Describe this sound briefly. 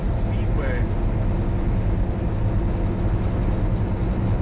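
Steady low drone of a Kenworth T680 semi truck's engine and road noise, heard inside the cab while cruising at highway speed, with scattered short clicks and rattles.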